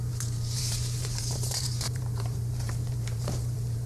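Paper seed packets rustling and crinkling as they are handled and shuffled, with a few light taps, busiest in the first two seconds. A steady low electrical hum runs underneath.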